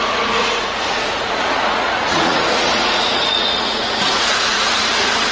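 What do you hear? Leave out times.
Machinery of a steel coil packing line running: steady factory noise of conveyors and handling equipment with a constant low hum.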